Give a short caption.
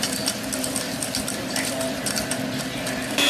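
Silicone-coated balloon whisk beating cream cheese and butter in a stainless steel bowl: light, irregular clicks and scrapes of the wires against the steel.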